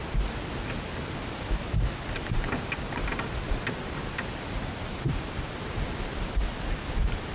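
Fish knocking against a GoPro's waterproof housing and the wire mesh of a minnow trap underwater: faint, irregular sharp ticks and dull thumps, muffled through the housing.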